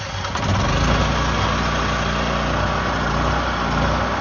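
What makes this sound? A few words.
generator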